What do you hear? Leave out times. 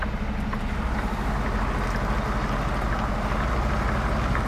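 Semi truck's diesel engine running steadily at low revs, heard from inside the cab as the truck creeps in reverse into a parking spot.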